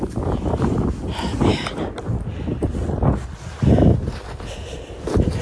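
Wind buffeting the microphone, with irregular crunches and knocks of packed ice and snow chunks being picked up and moved by hand, and a louder thump about three and a half seconds in.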